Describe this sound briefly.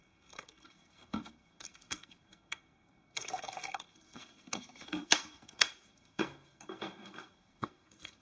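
Liquid poured from a bottle into a plastic measuring jug, splashing in short uneven spurts, mixed with sharp clicks and knocks of the bottle and cap being handled.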